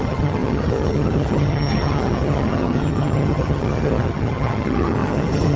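Steady low rumble of a motor vehicle running nearby, with general street noise.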